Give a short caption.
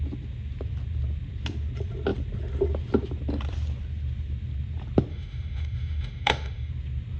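Scattered clicks and light knocks of a one-handed bar clamp being positioned and tightened over a fog light's glued-in glass lens.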